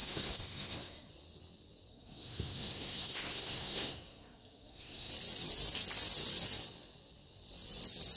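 Plastic toy dominoes toppling in a chain onto a wooden parquet floor, a fast run of clicks. There are four runs of about two seconds each, one line falling after another, with silence between them.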